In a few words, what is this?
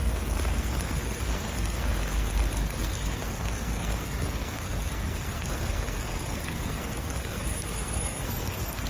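rain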